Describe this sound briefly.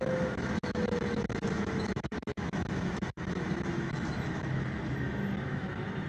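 Interior of a city transit bus on the move.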